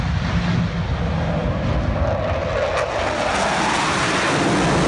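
Jet noise from a formation of Blue Angels F/A-18 Hornets passing overhead, growing louder toward the end, with a whine that rises and then falls in pitch as the jets go by. There is one brief click about three seconds in.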